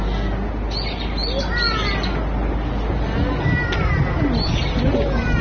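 Birds calling, a few short downward-sweeping calls repeated every second or two, over a low steady hum.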